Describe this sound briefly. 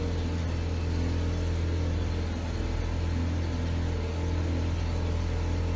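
A motorboat's engine running steadily under way: a constant low drone that holds an even pitch.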